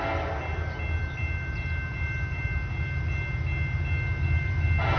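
Railroad grade-crossing bell ringing steadily in the distance, a high repeating ding about three times a second, over a low rumble. About five seconds in, a louder rushing noise rises as the train draws near.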